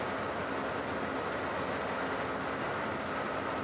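Amtrak passenger train of Superliner cars and a diesel locomotive rolling past: a steady rush and rumble of wheels on the track with a faint steady whine over it.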